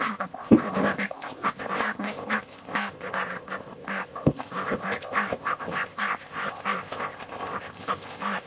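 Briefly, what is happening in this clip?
A flock of ducks and chickens calling at feeding time: constant, overlapping quacks and squawks from many birds hungry for their evening feed.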